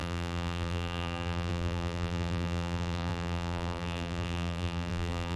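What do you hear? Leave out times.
Steady rumble of slow, heavy road traffic.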